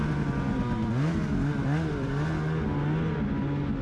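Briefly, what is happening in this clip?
Polaris 850 Patriot two-stroke twin in a 2022 Khaos snowmobile, breathing through a Sled Shed Cooker Thing silencer, running under way through snow.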